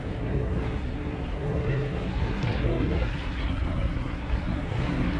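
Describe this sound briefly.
Fairchild C-123 Provider's twin Pratt & Whitney R-2800 radial piston engines and propellers droning steadily as it flies past.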